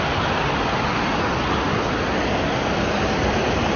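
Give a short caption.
Steady city street traffic.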